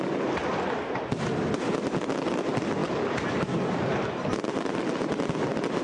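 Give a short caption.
Aerial firework shells bursting many at a time, a dense, unbroken run of bangs.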